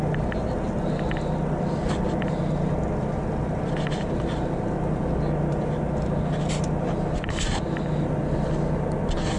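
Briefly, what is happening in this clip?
Steady low drone of the charter boat's engine running, with a few short clicks and rustles of hands handling a hooked fish close to the microphone.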